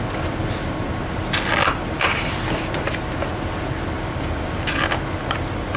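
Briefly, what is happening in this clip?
Pages of a printed photobook being turned by hand.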